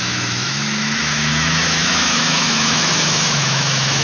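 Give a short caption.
Modified pulling tractor with several supercharged engines running at full throttle under the load of the pulling sled.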